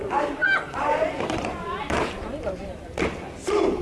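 Step-show performers and onlookers shouting and calling out, with a few sharp hits from the stepping in the second half. The loudest hit comes near the end together with a shout.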